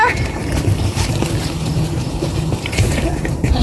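A high, drawn-out call with a steady pitch breaks off just after the start. Then comes a low, steady wind rumble on the microphone, with faint rustling and a few soft thuds near the end.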